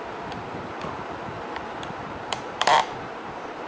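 Steady background hiss of a room recording, with a few light clicks and one short, louder clatter about three seconds in.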